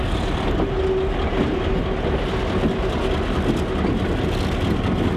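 EMD SD9 diesel locomotive (16-cylinder 567C engine) passing close by, running steadily as it pushes a dead locomotive, with the rumble of wheels on the rails.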